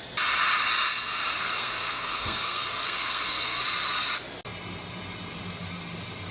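A steady hiss that starts about half a second in and stops suddenly about four seconds later, followed by a faint low hum.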